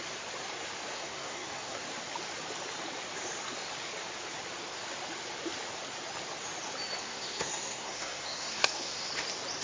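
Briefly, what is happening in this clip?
Shallow forest stream running steadily over stones.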